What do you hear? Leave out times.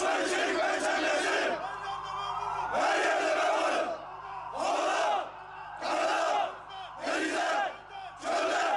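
A formation of Turkish commando soldiers shouting in unison: a long shouted phrase.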